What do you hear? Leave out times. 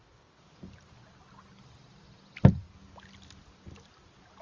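Kayak being paddled.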